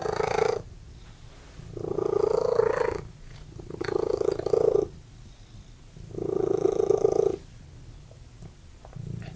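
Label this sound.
cat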